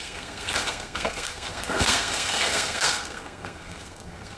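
Napa cabbage leaves rustling and crunching as the head is pulled out of an aeroponic tower garden's grow port. There are several short rustles, the loudest about two seconds in.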